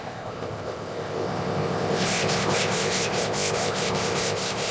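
Hand block sanding body filler on a car fender: quick back-and-forth rasping strokes, about four a second, beginning about two seconds in, over a steady machine hum.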